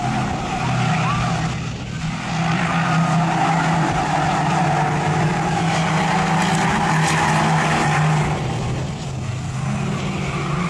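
Engines of several small Mini-bodied oval race cars running hard as they lap the track, a steady drone, with some tyre squeal.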